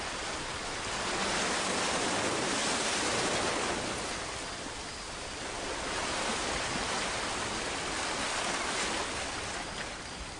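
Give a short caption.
Sea waves washing in and drawing back: a rushing surf noise that swells and fades slowly.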